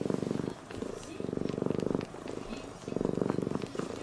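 Domestic cat purring close by, the purr swelling and easing with each breath about every second and a half, while it kneads and suckles a fleece blanket. Faint soft clicks come from its mouth working on the fabric.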